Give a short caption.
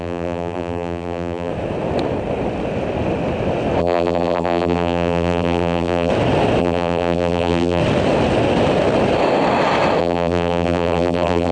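Wind rushing over the microphone of a bike-mounted camera on a fast downhill road descent. It swells in repeated gusts and grows steadily louder as the bicycle picks up speed.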